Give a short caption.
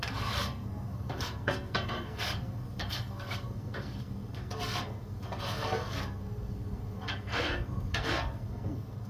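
Metal spatula scraping and pushing diced onions across a hot steel flat-top griddle in short, irregular strokes, over a steady low hum.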